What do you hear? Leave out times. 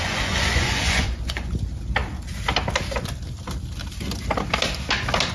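Fire burning bags in a fireplace, crackling with a low steady rumble.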